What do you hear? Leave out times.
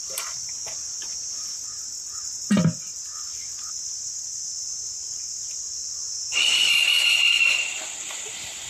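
Crickets chirring steadily while hands turn spiced fish pieces in a clay pot, giving soft wet clicks and squelches.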